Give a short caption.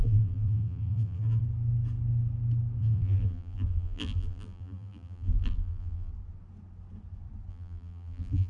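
Small metal clicks and taps of a screwdriver driving the handle set screw into a Penn Senator 114H fishing reel.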